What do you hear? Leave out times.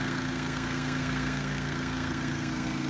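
Small engine on a pressure-washing cart running steadily under load, with the hiss of a rotary surface cleaner spraying onto wet concrete.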